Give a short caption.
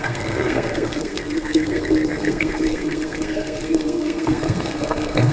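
Underwater sound picked up by a diving camera: faint water noise with scattered clicks and soft knocks.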